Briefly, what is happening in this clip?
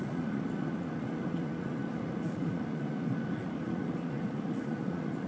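Cabin noise inside a Boeing 737-800 on approach: a steady roar of airflow and the CFM56-7B engines, with a steady hum and a fainter, higher whine, each held on one pitch.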